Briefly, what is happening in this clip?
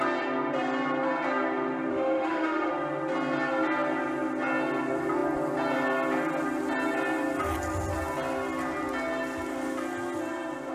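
Church bells ringing a peal, stroke after stroke overlapping into a continuous ringing.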